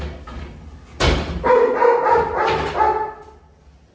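A dog barking at feeding time: a sudden loud bang about a second in, then a rapid run of barks lasting about two seconds.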